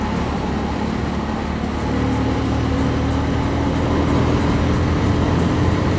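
MUTT Razorback 250's single-cylinder engine pulling steadily in fourth gear under way. Its note climbs slowly and grows a little louder about one and a half seconds in.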